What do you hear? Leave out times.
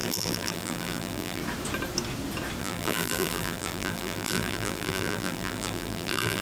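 Sprue nippers snipping plastic model parts off a kit sprue: sharp, irregular clicks, a dozen or more scattered throughout, some coming in quick clusters.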